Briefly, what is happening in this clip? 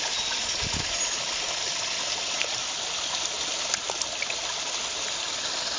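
Steady rush of running water at a garden koi pond.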